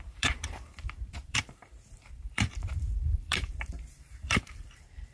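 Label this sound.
pickaxe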